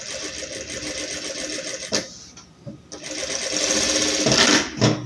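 Industrial straight-stitch sewing machine stitching through layered fabric in two runs, the second louder, with a short pause between and a few clicks near the end.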